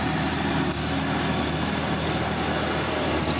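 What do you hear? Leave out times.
Sonalika DI 50 RX tractor's diesel engine running steadily under load as it pulls a rotary tiller through flooded paddy mud.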